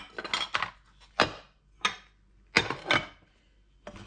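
Dishes being handled and set down on a stone countertop: a series of separate knocks and clinks of ceramic mugs, plates and a frying pan, about half a dozen with short pauses between.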